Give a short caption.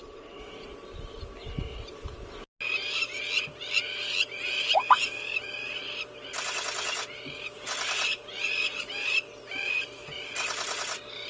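Crowned lapwings calling over and over in short, high, repeated notes.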